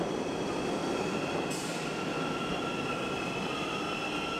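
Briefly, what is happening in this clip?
NYC Subway R62A cars pulling into a station on curved track: wheels rumbling along the rails.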